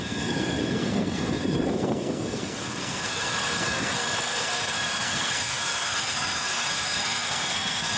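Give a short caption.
Hurricane 550 radio-controlled model helicopter in flight, its rotor and drive running with a steady whine.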